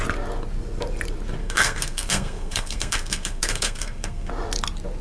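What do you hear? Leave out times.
Close-miked chewing and biting of a person eating fried hilsa fish and khichuri by hand, with many sharp mouth clicks and occasional crunches.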